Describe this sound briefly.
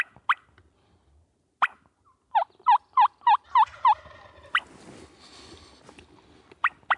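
Wild turkeys calling at close range.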